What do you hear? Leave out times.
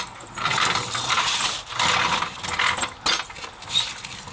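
Irregular metallic clanks, clicks and scrapes of hand tools and steel parts being worked at a car's front suspension.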